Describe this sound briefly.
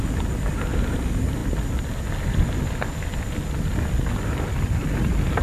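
Bicycle tyres rolling over a dirt track, with a steady low rumble of wind on the action camera's microphone and scattered small ticks and crunches from gravel and the bike.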